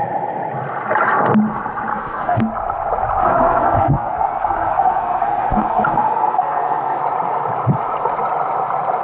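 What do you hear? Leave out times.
Muffled underwater sound picked up through a waterproof camera submerged in a pool: a steady hum with scattered sharp knocks and a few dull thumps.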